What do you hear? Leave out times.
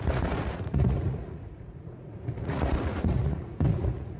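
Aerial firework shells bursting in a display.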